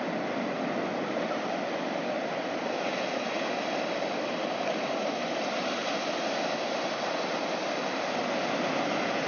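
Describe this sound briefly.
Ocean surf: a steady wash of breaking waves and whitewater, even throughout with no single crash standing out.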